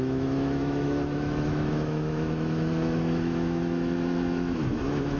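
2006 Kawasaki ZX-10R inline-four engine running through a Two Brothers Racing M-2 VALE exhaust with the catalytic converter deleted, pulling on the road with its pitch rising slowly. The pitch dips briefly about five seconds in, then picks up and holds steady again.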